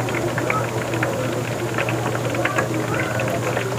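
Coated chicken pieces frying in hot oil in a wok, the oil sizzling with a dense patter of small crackles, and one sharp click just after it begins.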